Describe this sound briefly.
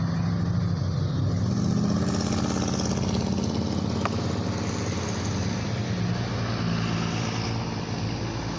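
Road traffic, cars and pickup trucks, driving past one after another, heard through the windshield from inside a stopped car.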